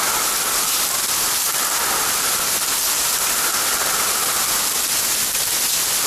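Steady rain falling, an even hiss, with a faint high tone that swells in and out behind it.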